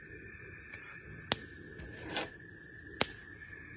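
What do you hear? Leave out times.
Steady high-pitched chorus of night insects.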